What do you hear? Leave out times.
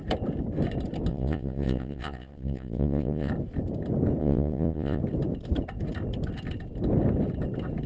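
Wind rumbling and buffeting on the microphone of a small open boat, with water slapping the hull and sharp clicks scattered throughout.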